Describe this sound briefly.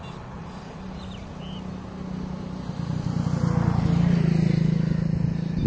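A road vehicle passing close by.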